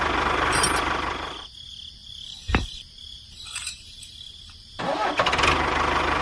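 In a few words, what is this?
tractor engine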